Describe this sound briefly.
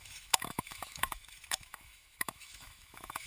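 Footsteps and rustling in brush and dry leaf litter.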